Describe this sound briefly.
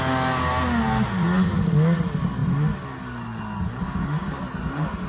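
Ski-Doo snowmobile engine revving.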